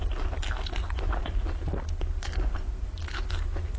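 Close-miked eating of crumb-topped, cream-filled puffs: irregular crunching and crackling of the crisp crust as they are bitten and chewed.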